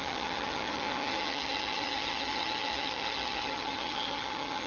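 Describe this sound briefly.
Small metal-turning lathe running with a steady motor and gear whine as the disc in its chuck spins.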